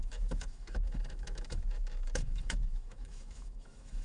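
Plastic clicks and knocks from hands and a plastic pry tool working the shifter trim of a 2007 Toyota Camry's centre console, over a steady low rumble.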